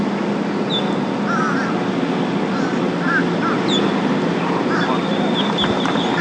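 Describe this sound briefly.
Birds calling over a quiet outdoor background: a few short, separate chirps.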